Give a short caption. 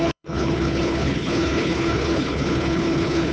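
Longer Ray5 10 W laser engraver raster-engraving: a steady fan hum under the stepper motors' whine, which switches on and off in short pulses as the head sweeps back and forth.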